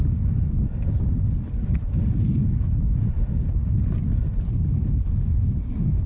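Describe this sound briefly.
Wind buffeting the microphone of a handlebar-mounted action camera on a moving mountain bike, a steady low rumble mixed with the bike jolting over cobblestones.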